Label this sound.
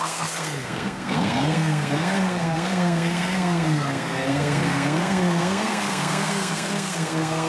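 car engine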